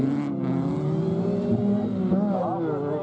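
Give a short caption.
Autocross special race cars racing on a dirt track, their engines revving up and falling back repeatedly, several engine notes overlapping.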